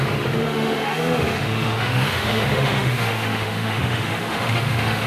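Personal watercraft engines running, a steady drone with wind on the microphone.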